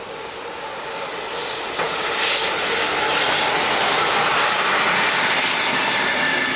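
NSW R class 4-6-4 steam locomotive R766 with a diesel locomotive coupled behind it, running past on the mainline: the noise of the train swells to its loudest about four to six seconds in as the locomotives go by, then falls away.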